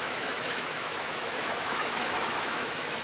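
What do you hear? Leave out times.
Steady sizzling of thin-sliced marinated beef searing on a hot, seasoned griddle over a wood fire.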